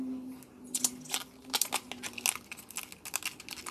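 Bracts of a kepok banana blossom being peeled and torn off by hand: an irregular run of crisp crackling tears and snaps.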